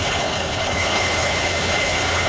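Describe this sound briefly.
Wood lathe switching on and running steadily with a thin high whine, while a hand-held turning tool cuts a spinning holly pen blank, giving short scraping bursts as the edge bites.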